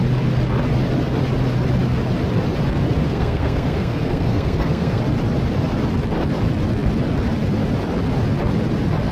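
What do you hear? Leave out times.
Motorcycle riding at road speed: wind rush on the microphone over the engine's steady drone.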